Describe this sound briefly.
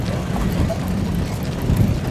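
Bicycle being ridden: steady rolling and rattling noise with a low rumble underneath and scattered light clicks.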